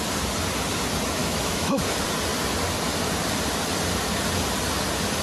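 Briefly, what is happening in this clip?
Steady rushing of a rocky river.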